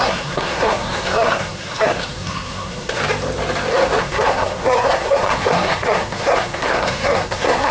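Rhythmic scraping strokes, about two or three a second with a short lull about two seconds in: blended cucumber pulp being worked against a mesh strainer to force the juice through.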